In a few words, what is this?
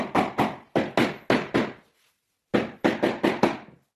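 trim router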